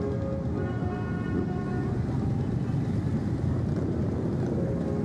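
Many motorcycles riding off together, a dense rumble of engines running at once. Horns toot near the start and again from about a half to two seconds in.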